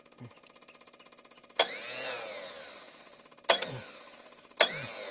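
Starter motor of a Kubota D662 three-cylinder diesel, energised by a screwdriver jumped across the terminals, in three short bursts: each starts with a sharp snap and a whirring that rises and falls away within about a second.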